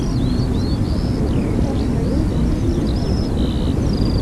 birds, vistors of the park
the city, the country & me: april 3, 2011